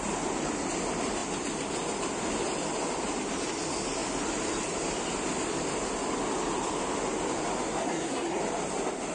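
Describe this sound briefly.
Electric multiple-unit commuter train passing through a station close by.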